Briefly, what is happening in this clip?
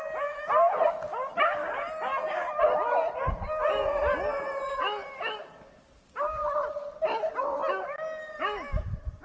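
A pack of rabbit hounds baying and howling together, many overlapping voices in steady chorus as they run a jumped rabbit's scent trail.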